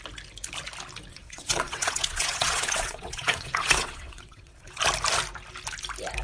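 Silicone pop-it fidget toys being swished around by hand in a sink of soapy water: sloshing and splashing that comes in uneven surges, strongest about one and a half and four and a half seconds in.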